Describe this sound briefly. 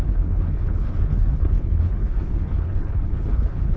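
A car on the move, with a steady low rumble of engine and road noise that stays even throughout.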